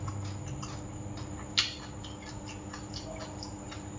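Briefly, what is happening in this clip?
Mealtime eating sounds: a metal spoon and chopsticks clicking and clinking against a rice bowl and dishes in scattered single taps, with chewing between them, over a steady faint hum.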